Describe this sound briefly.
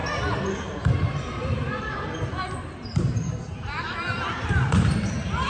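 Indoor volleyball play on a hardwood gym court: repeated dull thuds of the ball and players' feet.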